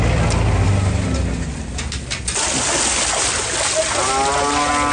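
A low rumble in the first two seconds, then about four seconds in a cow gives one long moo.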